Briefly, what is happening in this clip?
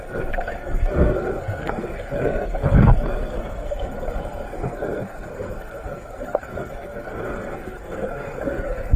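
Muffled churning and sloshing of shallow seawater surging over rocks, heard from under the water.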